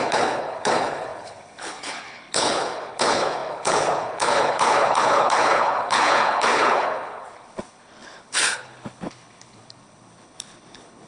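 Hammer striking a bent nail in a plywood board, knocking it over flat: about fifteen sharp taps, each with a brief ring, in a quick run, a short pause, then a second steady run that stops about six and a half seconds in. A single duller knock about eight and a half seconds in.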